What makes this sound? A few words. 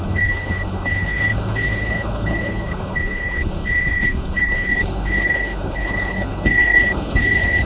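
vehicle beeper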